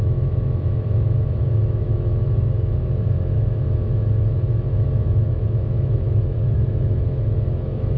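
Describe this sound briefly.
Boeing 777-200 airliner heard inside the cabin in flight: a steady, loud low rumble and drone of the engines and airflow, with a few faint steady tones over it.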